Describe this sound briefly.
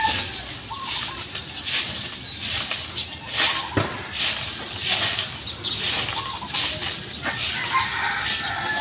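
A long-handled broom sweeping a dirt and gravel yard in a steady rhythm of short scratchy strokes. Chickens and a rooster call several times over the sweeping.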